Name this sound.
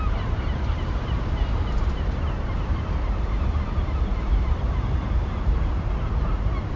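bird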